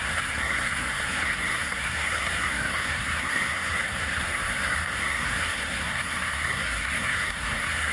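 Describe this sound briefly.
Steady, unchanging rush of airflow and engine drone from a light single-engine propeller airplane in flight, picked up by a camera mounted outside on the airframe, so wind on the microphone dominates.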